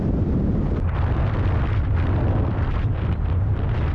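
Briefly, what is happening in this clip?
Wind buffeting the microphone of a camera held up out of a moving car's open sunroof.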